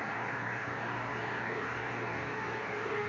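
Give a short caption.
Tractor-powered straw chopper running: the tractor engine and the PTO-driven chopper's rotor and blower make a loud, steady mechanical drone.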